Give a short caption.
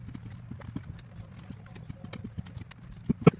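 Light, irregular clicks and taps of laser-cut wooden kit parts and tools being handled and pressed together on a tabletop, over a faint steady hum.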